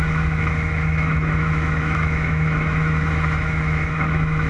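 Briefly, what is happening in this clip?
Motorboat engine running at a steady speed, a constant low drone.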